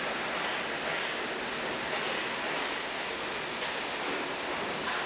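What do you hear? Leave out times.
Steady rushing rail noise of an R32 subway train pulling out of an underground station.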